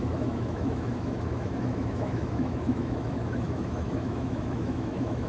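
Steady low hum of an aquarium air supply with the bubbling of air-driven sponge filters in the tank.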